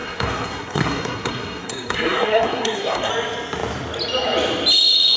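A basketball dribbled on a hardwood gym floor, about two bounces a second, ringing in the large hall. From about halfway, players shout and call out, with a high steady squeal near the end.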